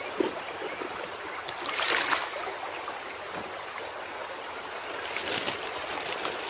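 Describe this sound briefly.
Shallow stream running steadily over gravel, with about ten short splashes at irregular intervals as vegetables are rinsed in the water by hand.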